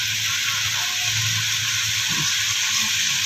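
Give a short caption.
Skipjack tuna sizzling steadily in a double-sided nonstick grill pan, basted with butter and sweet soy sauce.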